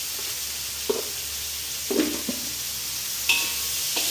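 Onions, shallots and salted fish sizzling in hot oil in a wok, with a spatula stirring and scraping through them in a few separate strokes; the last stroke near the end rings briefly against the metal.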